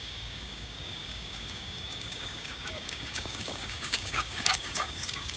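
A dog's paws crunching on a gravel path as it trots close by, a quick run of steps in the second half, over a faint steady high-pitched tone.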